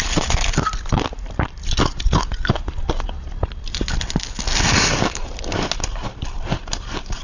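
Close-miked biting and chewing of a fluffy, snow-like block of ice soaked in passion fruit juice: dense, sharp crunching crackles, with a longer hissing crunch about four and a half seconds in.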